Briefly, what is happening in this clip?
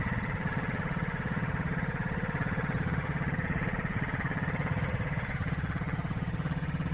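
A few clicks.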